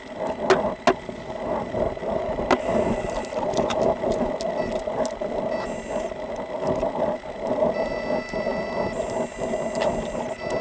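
Footsteps and uniform and gear rubbing against a body-worn camera's microphone as the wearer walks, with three sharp knocks, two close together about half a second in and one around two and a half seconds in.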